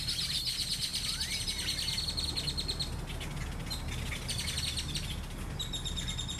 outside whole foods
loud, birds, trees, traffic
Texas, United States of America